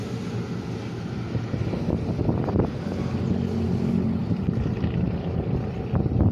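A motor engine running steadily, a low hum with a few held tones.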